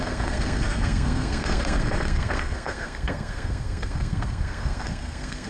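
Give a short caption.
E-bike rolling along a leaf-covered dirt trail: wind rumble on the camera microphone and tyre crunch over leaves and twigs.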